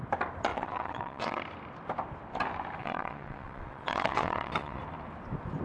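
A frontón rally: the hard ball cracking off the racquets and the front wall in sharp knocks at irregular intervals, sometimes two close together, ringing briefly after each hit.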